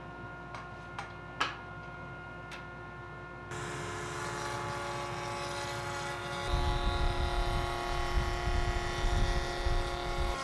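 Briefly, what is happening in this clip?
Table-mounted router: a few light clicks and knocks of handling.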